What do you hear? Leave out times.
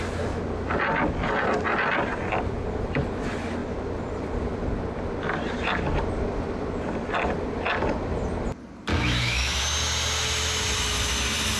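A few scattered knocks and scrapes.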